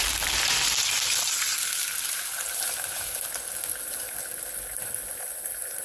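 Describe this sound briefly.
Chunks of raw beef head meat sizzling in hot oil with browned onions in a wok while being stirred with a spatula.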